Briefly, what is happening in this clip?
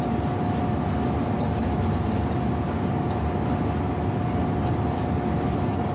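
Interior running noise of a Scania L94UB Wright Solar single-deck bus cruising at speed.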